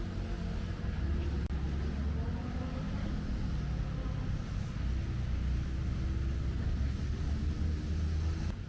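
Low rumble of city road traffic with a faint engine hum over it, dropping away abruptly near the end.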